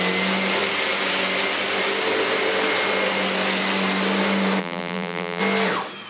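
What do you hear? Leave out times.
Sebo K3 Premium Eco cylinder vacuum cleaner.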